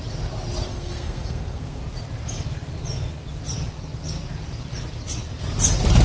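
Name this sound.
sparrow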